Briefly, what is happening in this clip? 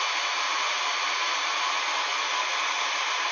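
Hairdryer running steadily: a loud, even rush of blown air with a faint high whine in it.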